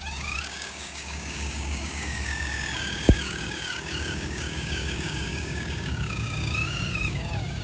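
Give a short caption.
Radio-controlled toy dump truck's electric drive whining, its pitch rising, wavering and falling with the throttle over a steady low hum, with two sharp knocks.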